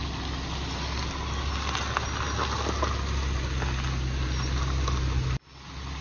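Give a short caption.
SUV driving slowly over a gravel road.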